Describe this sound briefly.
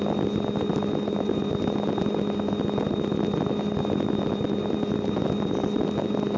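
Light helicopter in cruise, heard from inside the cabin: a steady engine-and-rotor hum with a thin, high steady whine. Three faint clicks come at wide intervals.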